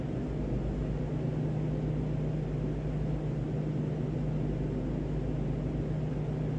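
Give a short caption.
Steady machine hum of room equipment: one constant low drone under an even hiss, with no change in pitch or level.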